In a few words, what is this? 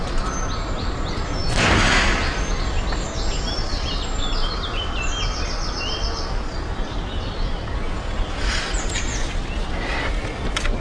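air rifle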